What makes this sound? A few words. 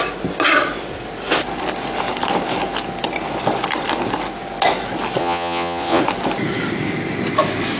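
food preparation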